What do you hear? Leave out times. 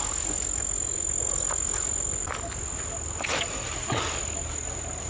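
An insect's steady high-pitched drone held on a single tone.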